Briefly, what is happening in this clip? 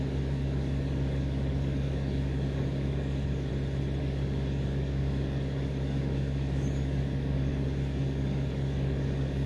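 Refrigerated tractor-trailer's engine idling, a steady low hum that does not change.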